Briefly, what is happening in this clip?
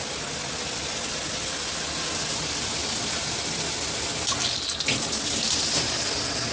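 Water spraying steadily from a handheld shower head.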